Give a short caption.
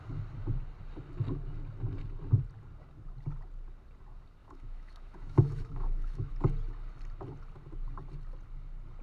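Water slapping and sloshing irregularly against a plastic fishing kayak's hull in choppy sea.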